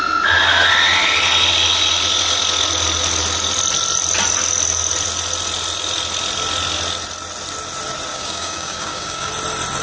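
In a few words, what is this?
milling machine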